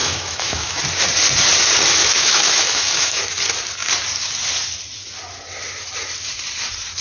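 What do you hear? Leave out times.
Dry leaf litter rustling and crackling as something moves through it.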